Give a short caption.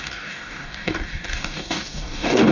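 Scattered knocks and clicks of gear and movement in an aluminum boat.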